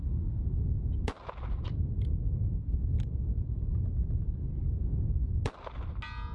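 Two shots from a Ruger LCR X .357 Magnum pocket revolver, about four seconds apart, over a steady low rumble. Near the end a steel target rings out after the second shot: a hit at 100 yards.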